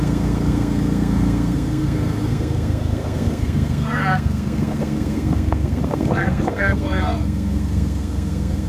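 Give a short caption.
Motor of a small flat-bottomed river boat running steadily under way, a loud continuous drone.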